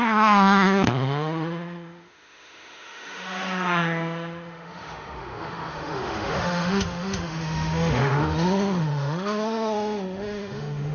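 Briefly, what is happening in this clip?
Rally car engines at hard throttle, revs climbing and dropping again and again through gear changes and lifts.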